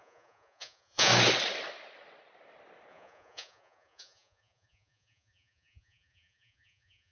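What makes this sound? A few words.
rifle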